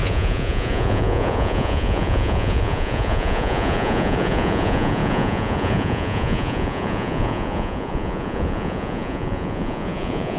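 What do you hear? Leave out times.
Wind buffeting the microphone over surf washing on a shallow shore, a steady rushing noise heaviest in the low end.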